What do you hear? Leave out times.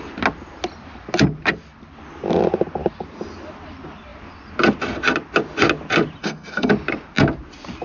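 Irregular clicks, knocks and scraping of plastic dashboard trim and parts being worked loose and pulled out of a Holden VS Commodore's dash, in short bursts with brief pauses.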